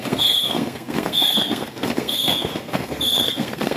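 A whistle blown in short blasts about once a second, keeping the marching step, over the footsteps of many children marching on a concrete street.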